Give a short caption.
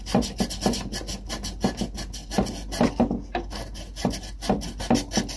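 Hand sanding of hard plastic with 320-grit wet-and-dry sandpaper: quick back-and-forth rubbing strokes that smooth down a raised spot in the surface.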